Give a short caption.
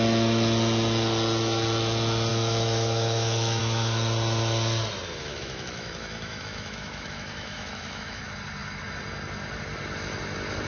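Gas leaf blower engines running at high throttle.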